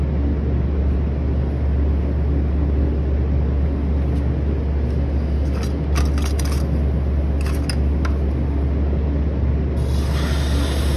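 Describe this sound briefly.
Electric potter's wheel motor humming steadily.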